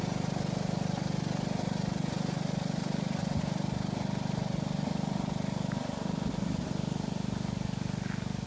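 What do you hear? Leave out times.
Lawn tractor engine running steadily as it tows a loaded trailer away, the sound slowly fading as it drives off.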